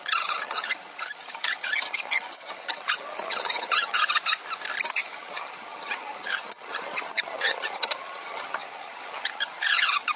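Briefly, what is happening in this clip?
Breaker bar, adapter and deep socket clicking and clinking against one another and the exhaust flange as they are fitted onto a stuck exhaust nut, in clusters of small sharp clicks with short high squeaks among them.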